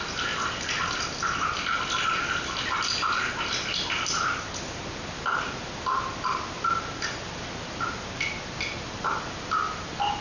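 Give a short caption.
Water dripping from a hanging glass tube into a glass bowl.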